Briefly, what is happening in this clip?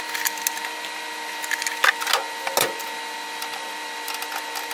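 Plastic clicks and knocks from a front-loading washing machine being loaded and closed: the detergent drawer and door being handled.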